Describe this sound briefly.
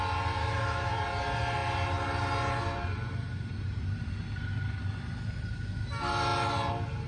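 Diesel freight locomotive's air horn blowing four blasts, long, short, long and long, over the steady low rumble of the train.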